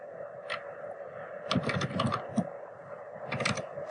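Typing on a computer keyboard: single key clicks, then short runs of several keystrokes about two seconds in and again near the end.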